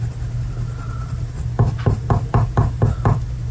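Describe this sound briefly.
Colored pencil flicking short strokes on watercolor paper.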